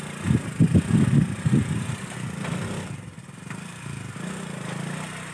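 Small Honda motorcycle engine labouring up a rocky track, surging unevenly under throttle about half a second in, then running more steadily.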